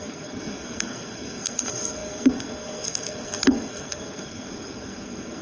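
Scattered light clicks and taps over a steady faint hiss, with two louder knocks about two and a half and three and a half seconds in.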